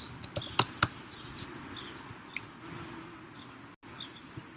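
A quick run of sharp mouse clicks in the first second and a half, the loudest about a second in, as values are picked from dropdown menus. Faint short high chirps recur in the background throughout.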